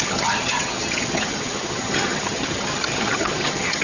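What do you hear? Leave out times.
Munchkin cat eating dry kibble: irregular small crunches and clicks as it picks up and chews the pieces, over a steady high-pitched hiss.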